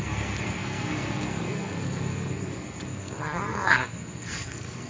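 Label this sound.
cat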